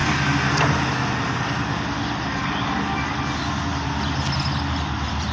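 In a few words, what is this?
dump truck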